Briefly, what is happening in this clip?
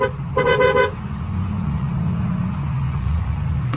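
2022 Dodge Challenger R/T Scat Pack Widebody's two-tone horn sounded in quick taps from the steering-wheel pad.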